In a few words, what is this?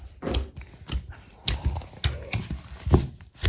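dough kneading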